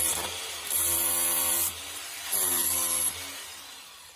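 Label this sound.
rotary hammer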